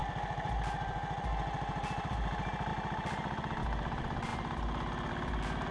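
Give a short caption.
Motorcycle engine running under way, its pitch rising slowly as the bike speeds up, with low wind thumps on the microphone.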